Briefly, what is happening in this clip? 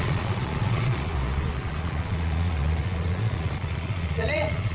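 KTM RC sport bike's single-cylinder engine idling steadily with a low rumble.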